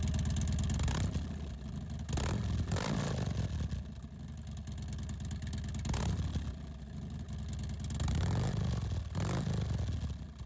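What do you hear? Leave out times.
Harley-Davidson Dyna Street Bob's air-cooled Twin Cam V-twin idling through a Cobra El Diablo 2-into-1 exhaust.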